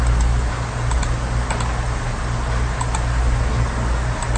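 Computer mouse and keyboard clicks as text is selected, copied and pasted: a dozen or so sharp, scattered clicks, several in quick pairs. A steady low electrical hum runs underneath.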